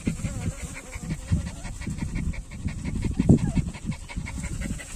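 Wind buffeting the microphone in uneven low rumbles, with a faint fast pulsing, about five a second, under it for the first couple of seconds.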